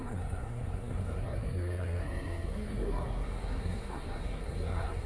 Birdsong, Morning at the park entrance, Traffic Sound
Binaural recordings